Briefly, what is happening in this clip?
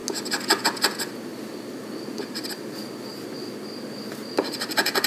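A scratch-off lottery ticket being scratched, faintly.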